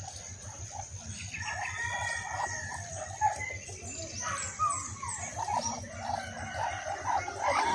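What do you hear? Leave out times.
Farmyard chickens clucking.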